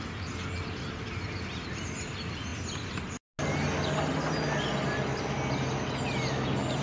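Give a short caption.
Outdoor background noise with a low steady hum and small birds chirping here and there.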